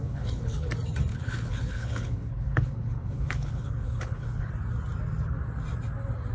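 Steady low outdoor rumble with scattered light clicks and taps, and one sharper click about two and a half seconds in.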